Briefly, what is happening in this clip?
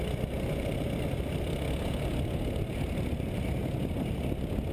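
Racing kart's engine running continuously at speed, heard up close from a camera mounted on the kart, with a dense rush of noise.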